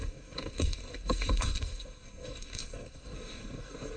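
Three light clicks and knocks of hands working a car's center console trim, the third the loudest, followed by faint handling noise.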